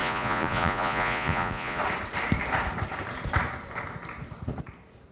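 Audience of students clapping, thinning out and dying away over about five seconds.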